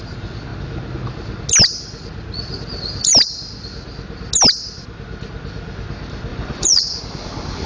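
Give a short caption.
Mountain white-eye (pleci montanus) calling.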